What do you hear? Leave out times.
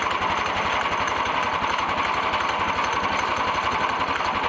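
Small gasoline engine of a portable band sawmill running at a steady speed.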